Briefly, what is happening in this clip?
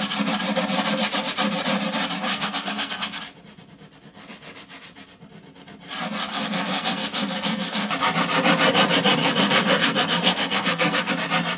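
Hand sanding plywood edges.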